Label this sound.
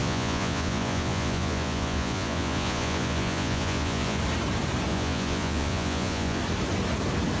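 ocean surf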